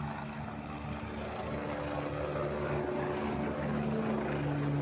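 Helicopter taking off and climbing overhead: steady rotor and turbine noise with several held tones that shift in pitch, growing louder towards the end.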